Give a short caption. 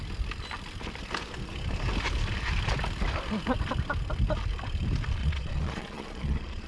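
Mountain bike ridden over a rough, sandy dirt trail, heard from a camera on the bike: tyres rolling and the bike rattling over bumps, with heavy gusts of wind on the microphone.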